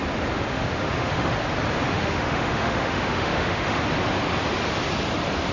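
Big ocean waves breaking in a heavy swell: a steady loud rush of surf.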